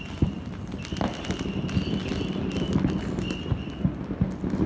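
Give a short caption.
Fireworks display.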